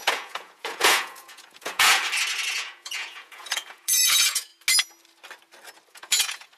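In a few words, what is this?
scrap metal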